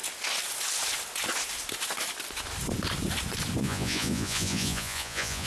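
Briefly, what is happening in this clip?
Footsteps of a hiker walking along a mountain trail, irregular steps.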